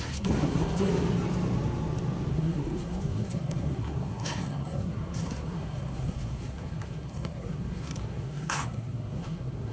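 Steady low mechanical rumble, with a few sharp metallic clicks and clinks of hand tools on motorcycle engine parts.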